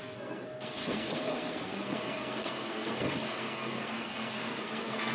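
Busy shop-floor background noise: a steady hum with scattered footsteps and knocks as people move about.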